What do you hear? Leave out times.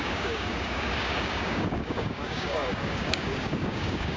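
Steady wind rushing over the microphone on the open deck of a moving ferry, a dense low rush with the sea and ship noise under it.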